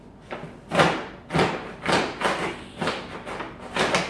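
Brown paper bag crinkling and rustling in short, irregular bursts as a cat pushes and paws about inside it, hunting for a piece of paper.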